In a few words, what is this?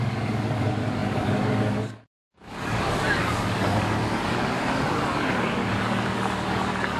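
car engine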